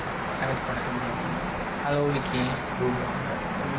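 A steady high-pitched chirring, like crickets, runs throughout. A short stretch of faint voice comes about two seconds in.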